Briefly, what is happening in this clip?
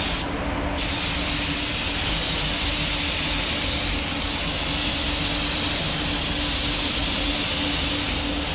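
Compressed-air spray gun hissing steadily as it sprays paint onto a car hood, with a steady low hum underneath.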